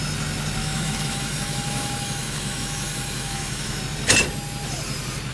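Small 12-volt hydraulic pump motor whining steadily as it drives the hitch's cylinders, over a pickup engine idling. A single sharp clunk comes a little over four seconds in, and the pump whine stops about half a second later.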